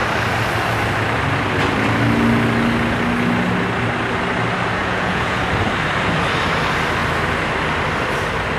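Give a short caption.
Steady road traffic noise from cars and trucks passing and pulling away through a multi-lane intersection.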